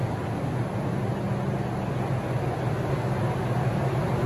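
Steady low rumble of a New York City subway station, the continuous hum of the underground with no distinct events.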